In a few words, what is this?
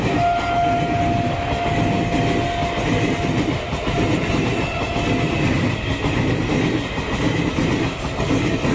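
train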